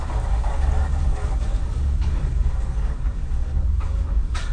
Rivierenbuurt-Zuid, The Hague, The Netherlands - tunnel
rocording in the middle of tunnel